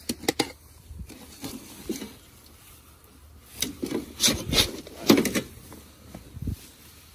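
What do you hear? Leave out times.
A piece of scrap sheet tin being levered up off the ground with a metal snake hook.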